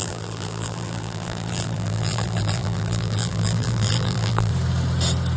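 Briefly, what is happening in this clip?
A 4x4 SUV's engine running steadily and growing louder as it drives up toward the stuck pickup, with scattered crackles over it.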